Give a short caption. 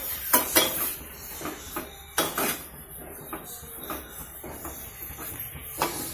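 Wooden spatula and a small spoon knocking and scraping against a metal cooking pot as salt is stirred into cucumber pieces simmering in water, with irregular clinks and knocks scattered throughout.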